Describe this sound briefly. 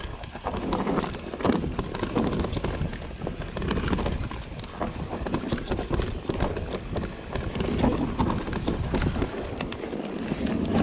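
Enduro mountain bike ridden fast down a rough dirt singletrack: tyres, chain and frame rattling and knocking over roots and rocks, with wind rushing on the microphone.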